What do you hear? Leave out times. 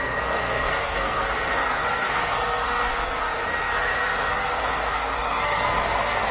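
Handheld hair dryer running on its cold-air setting: a steady rush of air with a constant high whine from the motor.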